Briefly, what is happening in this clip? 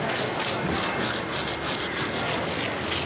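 Grouper being scaled with a hand fish scaler on a wooden chopping block.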